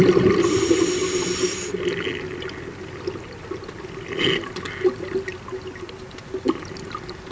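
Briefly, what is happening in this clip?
Scuba diver's regulator breathing heard underwater.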